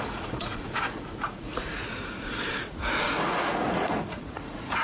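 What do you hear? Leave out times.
Irregular clicks, taps and knocks of hands handling the logic board and hard drive inside an opened iMac's aluminium housing.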